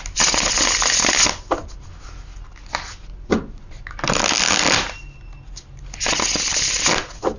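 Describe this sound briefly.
A tarot deck being shuffled by hand.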